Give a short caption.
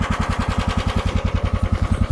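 A small vehicle engine running with a steady low throb of fast, even pulses, growing gradually louder.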